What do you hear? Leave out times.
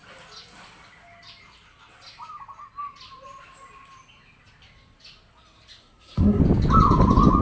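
Zebra dove (perkutut) cooing.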